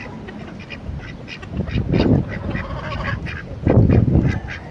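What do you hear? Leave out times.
Domestic ducks quacking and chickens clucking in a mixed flock, short calls over and over. A few low rumbles come through.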